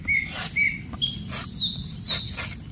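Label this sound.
knife cutting coconut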